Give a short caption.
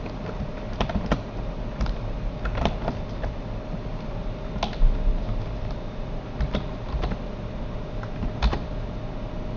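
Computer keyboard keys and mouse buttons clicking irregularly, singly and in small clusters, as the mesh is edited in Blender.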